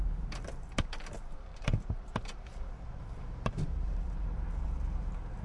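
Pickup truck driving, heard from inside the cab: a steady low engine and road rumble, with a dozen or so sharp clicks and rattles as the truck bumps along a rough road.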